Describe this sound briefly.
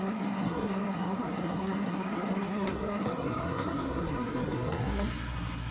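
New Holland compact tractor's diesel engine running steadily under load as it drags a box scraper through dirt.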